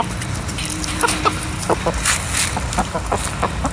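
Chickens clucking quietly, a few short separate calls, from a small flock of Rhode Island Red and silkie hens.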